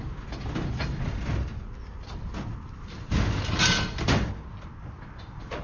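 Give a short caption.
Lambs packed in a metal-sided handling pen shuffling and knocking against the galvanised sheeting.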